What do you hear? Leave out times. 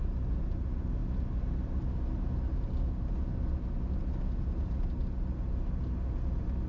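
Motor vehicle cruising at a steady speed on a paved road: a constant low engine and road rumble with a steady drone that neither rises nor falls.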